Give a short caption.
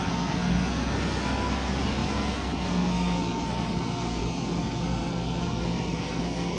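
Steady engine noise of heavy military vehicles on an airfield, with a low hum and a faint thin whine running through it.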